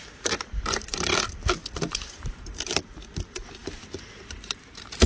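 Footsteps crunching on ice-crusted frozen grass: irregular crisp crunches and scrapes, with one heavier thump near the end.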